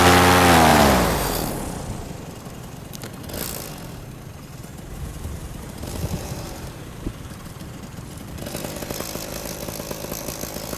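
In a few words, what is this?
paramotor engine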